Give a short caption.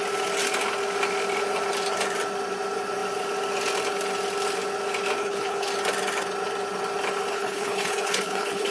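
Bench drill press running steadily with a constant motor hum, its bit boring holes through two stacked hardwood boards into a sacrificial board beneath.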